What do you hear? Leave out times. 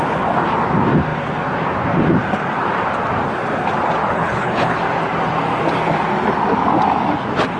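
Street traffic: a car's engine and tyres going by close at hand.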